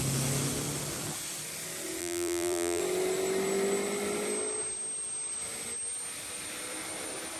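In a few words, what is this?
car engine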